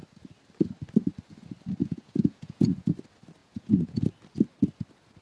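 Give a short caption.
Horse hooves on turf.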